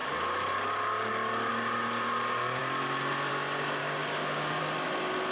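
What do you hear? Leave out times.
Johnson 60 hp two-stroke outboard running under load.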